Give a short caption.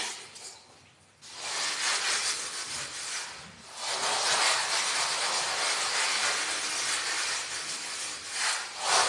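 Hand float being rubbed in repeated scraping strokes over a wall coated with fine finishing plaster.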